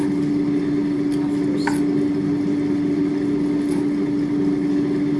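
Air fryer's fan motor running with a steady hum: one held tone over a low whirr. A few light knife taps sound on a wooden cutting board as conch meat is sliced.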